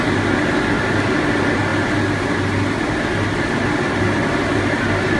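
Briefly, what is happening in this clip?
Steady whir and hum of a running electric pedestal fan, with no sudden sounds.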